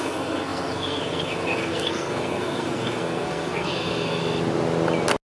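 Pond-side outdoor ambience: a steady low hum with scattered short, high bird chirps and peeps, and a brief higher call near the end. The sound cuts off abruptly about five seconds in.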